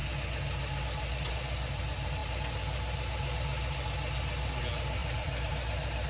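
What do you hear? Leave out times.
Car engine idling steadily with the hood open, a continuous low hum; the engine is warm, with coolant flowing through the upper radiator hose.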